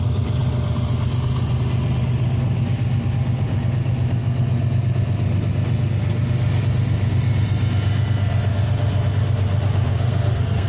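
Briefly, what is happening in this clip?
Several BNSF diesel-electric locomotives passing at the head of a loaded coal train, their engines running with a loud, steady low drone.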